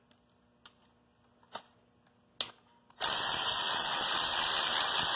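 Cordless electric ratchet spinning out the 10 mm bolt on a belt tensioner: a few light clicks as the socket goes on, then a little past halfway a loud, steady motor whir that runs on for about three seconds.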